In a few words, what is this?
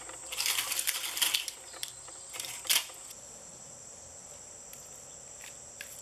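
hammer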